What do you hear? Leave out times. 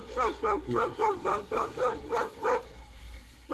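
A hound barking at another dog in three long runs of fast, high barks, with single barks between the runs. It is an angry hound charging at a malamute.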